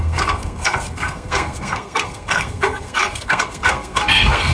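Handwheel of an old isolation valve on a hot-water heating pipe being turned shut by hand, giving faint, irregular ticks and creaks from the handle and stem, with a slightly louder rustle near the end.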